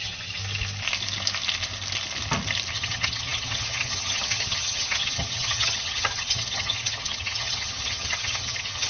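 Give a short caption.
Eggplant slices frying in hot oil: a steady sizzle with many small crackling pops as the oil spatters off the moist eggplant.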